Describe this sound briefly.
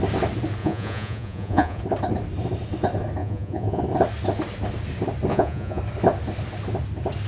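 Cotton bedsheet rustling and flapping in irregular handfuls as it is thrown over and tugged around a person lying on a train berth, over the steady low hum of the railway coach.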